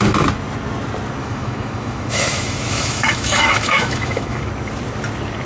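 Metal saucepan knocking twice against a stainless-steel sink, then hot pasta water poured out through a colander into the sink: a rush of water lasting about a second and a half, with a few metal clinks.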